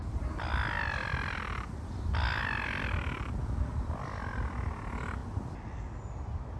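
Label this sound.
raven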